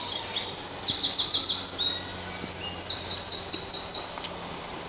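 A small bird singing: two quick runs of short, high, falling notes, about six a second, one about a second in and a longer one about three seconds in, with scattered faint chirps between.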